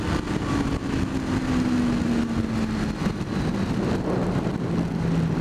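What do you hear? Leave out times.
Motorcycle engine running at highway speed under a steady rush of wind and road noise.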